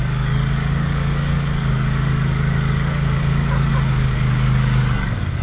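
Turbocharged side-by-side UTV engine held at steady raised revs as the machine crawls up a sandstone rock ledge, easing off about four and a half seconds in.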